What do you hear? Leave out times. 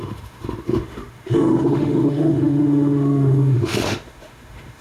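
A Dogue de Bordeaux grumbling while a hand strokes his hindquarters: a few short low grunts.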